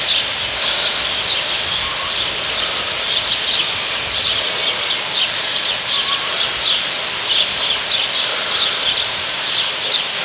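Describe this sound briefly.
Outdoor rural ambience: a steady, dense high-pitched chirring with a few scattered bird calls.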